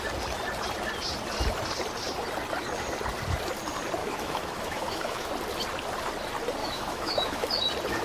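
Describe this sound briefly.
Steady trickle of running water, with short high bird chirps and a few brief trills now and then.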